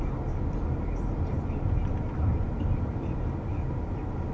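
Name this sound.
car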